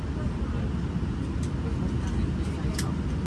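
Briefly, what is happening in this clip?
Steady low rumble of cabin noise inside an Airbus A320 as it moves off on the ground.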